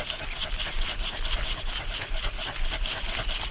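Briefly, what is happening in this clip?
Dog panting over a low rumble, with a steady high-pitched whine.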